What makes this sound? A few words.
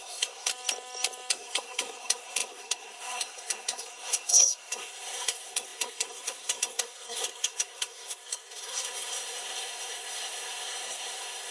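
staple gun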